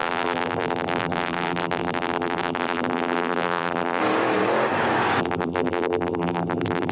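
A field of dirt-track Sportsman-class stock cars racing, a loud steady mass of engine noise with several engine pitches sliding up and down as the cars pass through the turn. A few sharp clicks come near the end.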